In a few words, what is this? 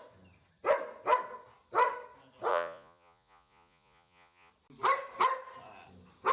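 dog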